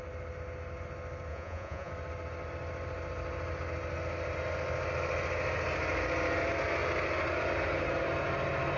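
John Deere tractor engine and a four-row potato harvester running as the machine digs toward and over the spot, a steady engine drone with the noise of the digging machinery, growing gradually louder as it approaches.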